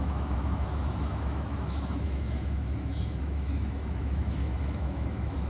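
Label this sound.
toy vacuum motor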